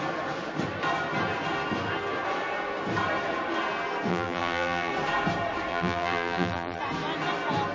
Soundscapes > Urban
San Isidro Catholic procession - Procesión de San Isidro
Ambiente de la procesión de San Isidro en Madrid el día 15 de mayo de 2025. Campanas de una iglesia, procesión en la que suenan varias bandas de tambores y metales correspondientes a los distintos pasos que componen la procesión. Personas que hablan y comentan, en su mayor parte ininteligibles. Ambiente festivo. Atmosphere of the San Isidro procession in Madrid on May 15, 2025. Church bells ringing, a procession featuring several bands of drums and brass instruments accompanying the different religious floats. People talking and commenting, mostly unintelligible. Festive ambiance.